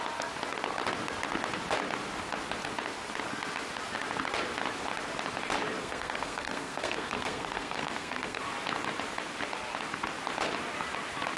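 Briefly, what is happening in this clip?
Fireworks finale barrage.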